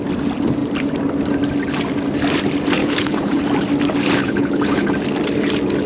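Pedal kayak under way: water splashing and rushing along the hull, over a steady low hum.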